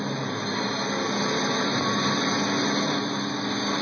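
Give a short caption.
Power tool grinding out old mortar from brick joints for repointing.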